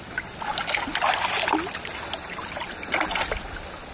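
Hands sloshing and splashing in shallow seawater while groping in the sand for clams. The splashing is busiest in the first two seconds, with one sharp click a little after three seconds.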